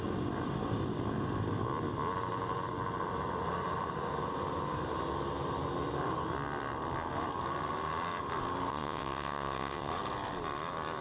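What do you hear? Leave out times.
A field of small four-stroke single-cylinder pit bike engines running hard at the starting line.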